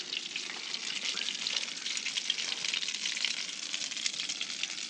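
Garlic frying in butter in a pan: a steady sizzle with fine crackling throughout.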